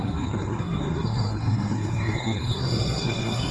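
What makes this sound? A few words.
passenger train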